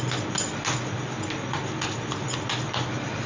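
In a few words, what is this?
hand handling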